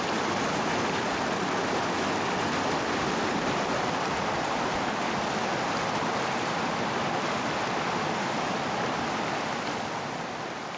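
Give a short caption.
River rapids rushing over rocks.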